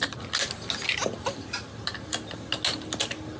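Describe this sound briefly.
Large plastic Mega Bloks building blocks clicking and clacking as toddlers handle them and press them together: scattered, irregular light clicks with gaps between.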